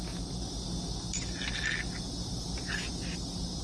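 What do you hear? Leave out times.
A Morse taper 2 arbor being fitted into the back of a half-inch drill chuck.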